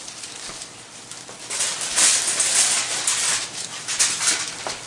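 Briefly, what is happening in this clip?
Clear plastic bag of shredded mozzarella crinkling as the cheese is shaken out by hand.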